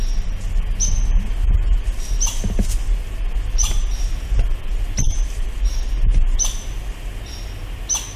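American red squirrel calling with short, high-pitched chirps, roughly one a second, over a steady low rumble.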